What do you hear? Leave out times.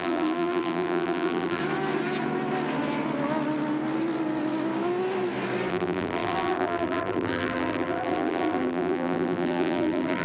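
Several UTV race engines running hard together on a dirt track, their pitches wavering up and down as the cars accelerate and lift.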